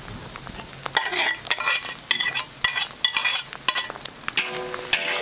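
Stir-frying in a large wok: hot oil sizzling while a spatula scrapes and tosses chillies, scallions and salted duck egg, in a run of repeated scrapes from about half a second in.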